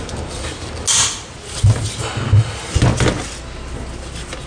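Hex key working the axle bolt of a Micro MT Plus inline skate's wheel: a short scraping rasp about a second in, then a few small knocks and clicks of metal and plastic as the skate and wheel are handled.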